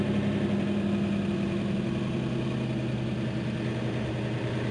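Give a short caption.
A Mercedes-Benz Citaro facelift city bus's diesel engine idling steadily at standstill, with a low, even hum whose pitch and level shift slightly a few times.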